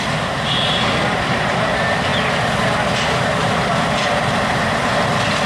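Diesel locomotive running as it reverses slowly with a coupled van, a steady engine noise that gets louder about half a second in. A few sharp clicks sound over it.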